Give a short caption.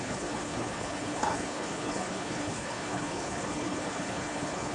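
Steady machine hum and hiss, like a fan or air-conditioning unit running, with a faint tone that pulses on and off.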